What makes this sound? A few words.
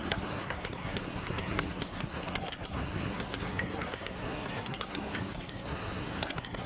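computer keyboard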